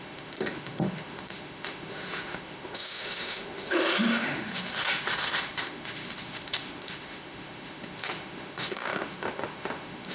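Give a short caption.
A sheet of origami paper being folded and creased by hand: soft intermittent rustles and crinkles, with a few longer, louder swishes as folds are pressed flat.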